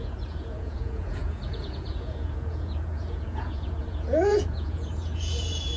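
Small birds chirping, with a stretch of high trilling about five seconds in, over a steady low hum. About four seconds in, a brief whine from an animal rises and falls in pitch; it is the loudest sound.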